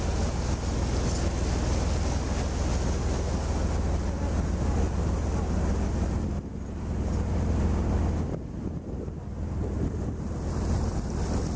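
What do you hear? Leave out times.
Wind buffeting the microphone on a moving river cruise boat, over the boat's low steady engine drone and water rushing past the hull.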